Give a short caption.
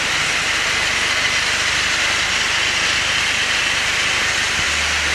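Several battery-powered Tomy Plarail toy trains running on plastic track: a steady high whirring of their small motors and gears, with wheels rattling over the rail joints. A few faint clicks sound along the way.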